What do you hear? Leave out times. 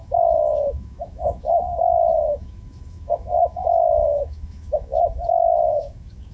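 Spotted dove (tekukur) cooing over and over: short coo notes in phrases of several, separated by brief pauses.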